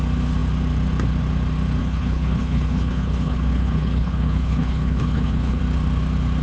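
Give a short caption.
An engine running steadily at an even speed: a constant low hum that never changes.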